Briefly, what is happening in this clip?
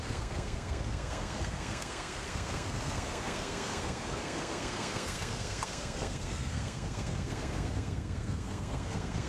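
Sea waves breaking and washing in, a continuous rushing noise.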